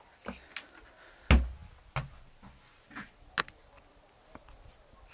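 Scattered knocks and taps from climbing on a plastic children's play structure, with the loudest a dull thump about one and a half seconds in.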